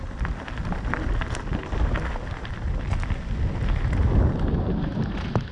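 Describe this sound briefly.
Mountain bike ridden downhill over gravel and grass, heard from a helmet camera: wind buffets the microphone, and the tyres crunch with frequent sharp clicks and rattles from the bike.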